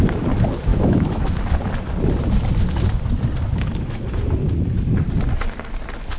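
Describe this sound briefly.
Wind buffeting a helmet-mounted GoPro's microphone as a mountain bike rolls downhill over dirt singletrack, with many knocks and rattles from the bike over bumps.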